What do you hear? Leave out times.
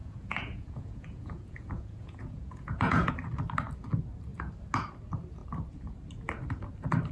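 Akita puppy chewing and biting on a tough dried beef sinew stick.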